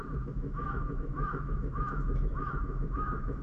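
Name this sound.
bird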